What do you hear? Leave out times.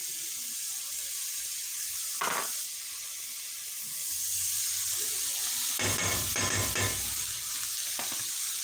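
Mushrooms frying in butter in a stainless steel pan, a faint steady sizzle.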